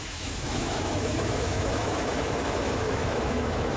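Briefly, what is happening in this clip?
Machines at the mouths of huge flanged steel pipes start all at once: a sudden loud rushing roar with a deep rumble.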